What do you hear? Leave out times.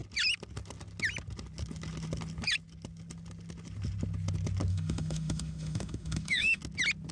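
Eastern rosellas in the nest give more than a dozen short, sharp, high chirps at irregular intervals, over the scuffling and scratching of their feet on nest debris and boards.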